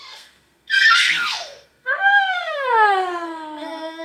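Young baby squealing and cooing: a short, high squeal about a second in, then a long drawn-out coo that slides down in pitch.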